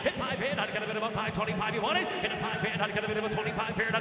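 A man's voice calling bids in an auctioneer's rapid chant.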